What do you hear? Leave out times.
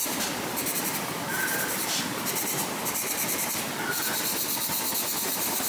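Coloured pencil scribbling faintly on the paper of a colouring book in quick back-and-forth strokes, filling in gaps.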